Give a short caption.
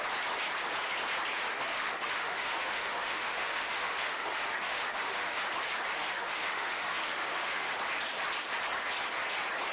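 Audience applauding.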